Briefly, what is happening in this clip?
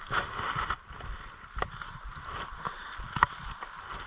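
Shallow stream running over stones.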